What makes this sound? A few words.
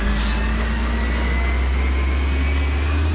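garbage truck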